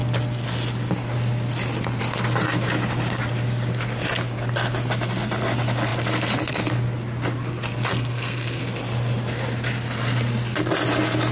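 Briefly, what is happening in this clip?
Blue painter's tape being peeled slowly off watercolor paper, with irregular crackling and crinkling as the peeled tape is bunched up in the fingers.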